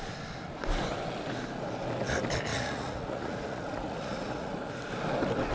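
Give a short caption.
Longboard wheels rolling over pavement in a steady, uneven rumble.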